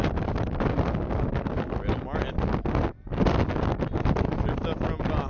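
Wind buffeting an outdoor microphone under a jumble of shouting voices, with one long wavering yell near the end.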